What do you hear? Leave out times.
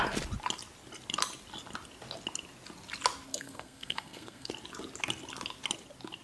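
Close-miked ASMR eating sounds.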